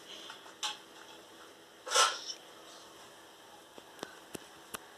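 A short, loud burst of breath close to the microphone about two seconds in, with a fainter one about a second in, then a few faint clicks near the end.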